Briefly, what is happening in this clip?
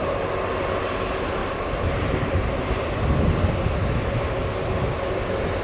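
Boeing 767 freighter's twin turbofan engines running at low taxi power: a steady jet whine with a thin high tone over a low rumble.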